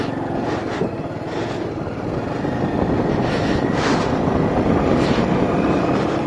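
Motorcycle engine running at riding speed, under steady wind rush over the microphone and the rattling flaps of a small flag on the handlebar.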